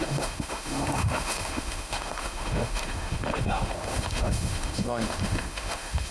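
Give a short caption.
Bolt of a scoped hunting rifle being worked to reload.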